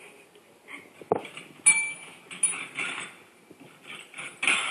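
Silver tap bell on a tile floor dinging as a puppy paws at it. It rings sharply about two seconds in and again near the end, with knocks and scrabbling in between.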